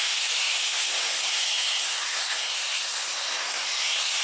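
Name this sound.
hand saw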